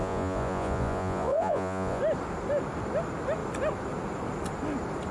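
A puppy whimpering: one longer rising-and-falling whine about a second in, then about five short whines in quick succession, about every half second. A steady high hiss runs underneath.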